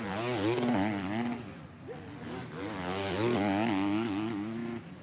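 250cc motocross bikes revving hard through a turn, the engine note rising and falling over and over with throttle and gear changes as several bikes pass.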